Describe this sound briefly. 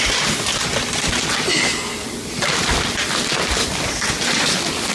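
Plastic tarp crinkling and rustling as it is folded over bedding, in several short spells.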